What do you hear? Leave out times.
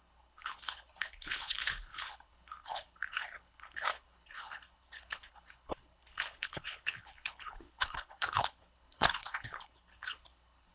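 A Shiba Inu biting and chewing crunchy breaded fried chicken: irregular crunches and mouth clicks, coming in clusters with short pauses between.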